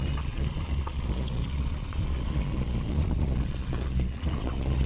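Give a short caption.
Wind rushing over the action camera's microphone as a mountain bike rolls fast down a dirt and rock trail, with the tyres crunching over gravel and many short rattles and knocks from the bike over rocks.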